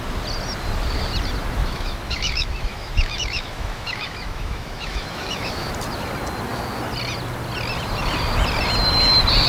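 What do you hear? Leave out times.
Shoreline wildlife ambience.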